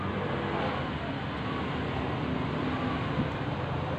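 Steady road traffic, with vehicle engines running close by.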